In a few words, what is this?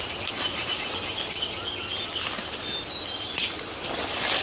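knock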